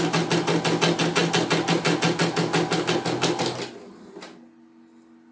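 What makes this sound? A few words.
embroidery machine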